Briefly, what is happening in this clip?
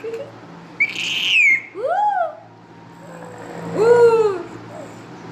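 Six-month-old baby cooing and squealing playfully in short rising-and-falling calls.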